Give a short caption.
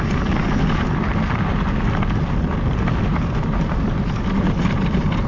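Steady rumble and wind buffeting from riding fast along a gravel track: tyres crunching over loose gravel, with wind blowing across the microphone.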